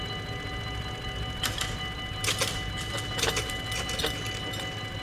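Dutch level-crossing warning bell ringing steadily while the barrier arms come down. In the middle there is a cluster of sharp knocks and clatters as the booms reach the bottom and settle.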